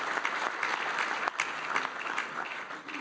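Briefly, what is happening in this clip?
Audience applauding.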